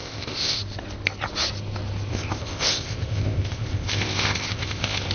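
Paper bag crinkling and rustling as a dog pushes her head into it, in irregular bursts that grow denser near the end.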